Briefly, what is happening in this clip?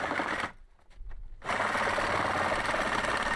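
Cordless reciprocating saw running steadily as it cuts away the plastic edging around a concrete slab.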